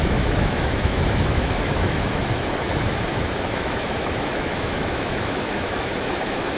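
Steady rushing of a river flowing over rocks in a shallow riffle.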